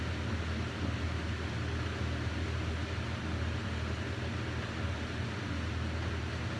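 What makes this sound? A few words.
forklift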